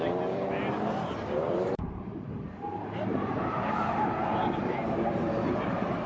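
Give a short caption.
BMW E36 coupe drifting: its engine revs up and down again and again as it slides, with tyres spinning and squealing on the asphalt.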